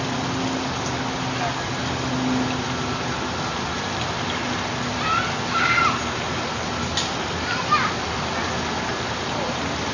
Lake Shore East Park East Water Garden From Bottom of Main Stair Case
Recorded on Zoom H4N. This is recorded at the bottom of the main staircase in Lake Shore East Park. To the right of the grand staircase are the Eastern Water Gardens and the playground. This entrance is described as the main entrance for the residents of this community. Please notice how it contrasts with the Western Water Gardens.
8 June 2017, 14:00